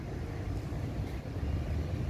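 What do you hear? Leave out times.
Steady low rumble of city traffic heard from above.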